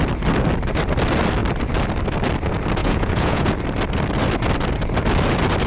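Wind rushing and buffeting the microphone from a moving train, over the train's steady running rumble; loud, with an irregular gusty flutter.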